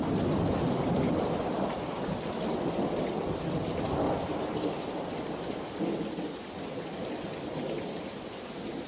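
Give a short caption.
Steady heavy rain with thunder.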